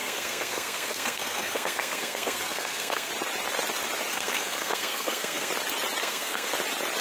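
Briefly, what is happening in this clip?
Heavy rain falling steadily: a dense, even hiss of drops with many small sharp drop hits.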